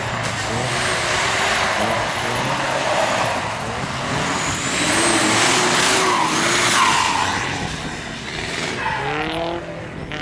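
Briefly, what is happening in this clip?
Off-road race truck's engine revving hard and repeatedly as it climbs and crawls over rough dirt, the pitch rising and falling with each burst of throttle.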